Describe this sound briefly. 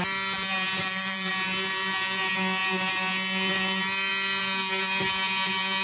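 Three power sanders, edited back to back.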